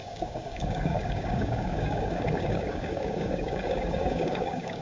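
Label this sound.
scuba bubbles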